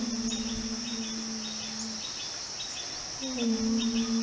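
Women's voices chanting a long, held "Om" in prayer, the first chant ending about two seconds in and the next starting about a second later. Insects chirp steadily and rhythmically underneath.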